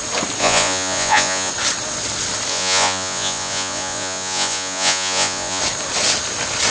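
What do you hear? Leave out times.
A woven plastic sack being handled and pulled open: a series of short crinkling rustles.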